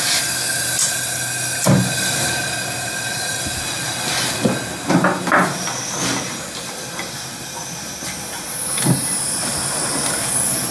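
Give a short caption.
Gas burners of a pottery kiln being lit with a flame lance.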